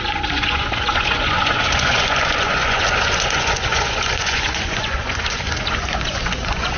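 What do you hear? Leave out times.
Papor wafers deep-frying in a wide metal wok of hot oil: a steady sizzle with many small crackles and pops, and now and then a sharper click as the slotted spoon touches the pan.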